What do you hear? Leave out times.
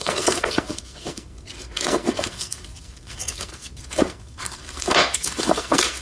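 Plastic vacuum-bagging film crinkling and rustling as it is handled and pressed over breather cloth and a vacuum port, in irregular bursts with short pauses.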